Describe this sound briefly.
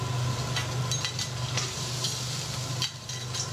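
Japanese tiger prawns sizzling on a hot teppanyaki steel griddle, with steel spatula, knife and fork scraping and clicking against the plate. A steady low hum runs underneath throughout.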